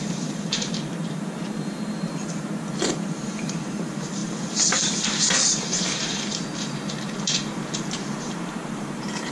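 A metal spoon clinking against a metal camping bowl of fish cake soup, with small eating noises and a sharper clink about five and a half seconds in. Liquid is poured into the bowl near the end.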